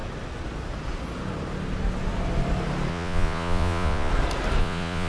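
City street traffic noise: a steady low rumble of passing vehicles, with an engine hum growing louder about one and a half seconds in.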